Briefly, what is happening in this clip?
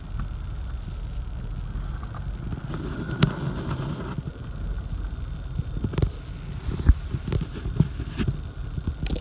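Steady low rumble of an idling vehicle, with scattered sharp clicks and knocks.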